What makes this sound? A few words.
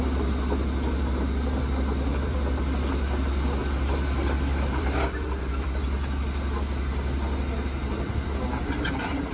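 excavator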